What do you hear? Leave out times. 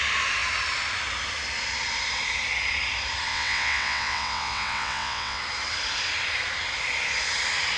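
Eurofighter Typhoon's twin Eurojet EJ200 turbofans at taxi power, a loud, steady high whine.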